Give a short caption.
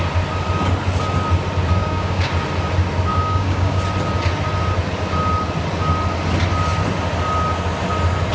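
Concrete pump and ready-mix truck engines running steadily at a construction site, with a few scattered clanks.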